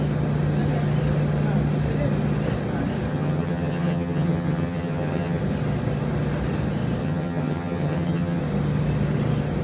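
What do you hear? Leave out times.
Steady machine hum of laundromat washers and dryers running, with a low drone that briefly drops out several times.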